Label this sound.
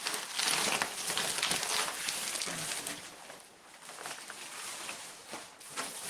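bubble wrap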